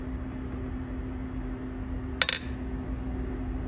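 A single sharp metallic clink about two and a half seconds in, over a steady low hum.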